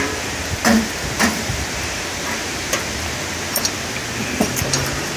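Hickory wood chunks set down on lit charcoal briquettes in a smoker's steel mesh firebox basket: a few sharp knocks about a second apart, then lighter clicks.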